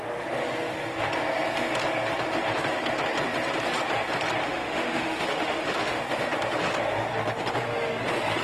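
Yanmar YB451 mini excavator's diesel engine running under load while the machine swings and digs, with a few sharp clanks in the middle.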